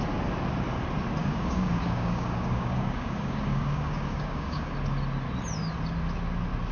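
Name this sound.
vehicle engine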